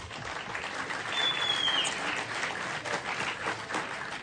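Audience applauding, swelling about a second in and thinning near the end, with a short high whistle about a second in.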